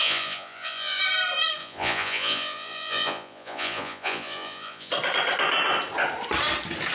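Domestic cats meowing loudly and insistently for their food, several long drawn-out meows one after another. From about two-thirds of the way in, a rapid clatter of clicks and rattles takes over.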